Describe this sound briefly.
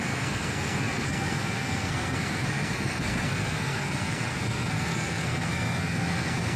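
Steady road and wind noise inside a car driving at highway speed.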